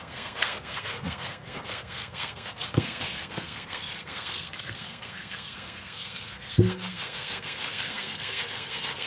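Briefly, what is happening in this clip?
Hand wet-sanding of the painted steel front panel of a Daihatsu Zebra Espass with sandpaper and soapy water, to prepare the old paint for repainting: quick, steady rasping strokes, with a few sharp knocks against the panel along the way.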